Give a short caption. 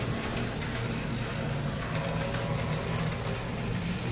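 Steady city-street background noise, like road traffic with faint voices.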